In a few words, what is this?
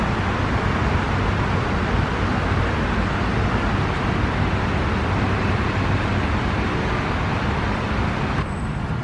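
road traffic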